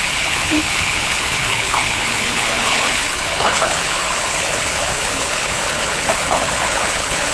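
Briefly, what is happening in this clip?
Pieces of fish and herbs sizzling steadily as they stir-fry in a frying pan, the pan covered with a metal lid for part of the time. Scattered light clicks of metal utensil and lid on the pan.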